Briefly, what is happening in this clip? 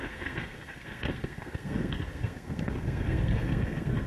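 Thunder from a close lightning strike.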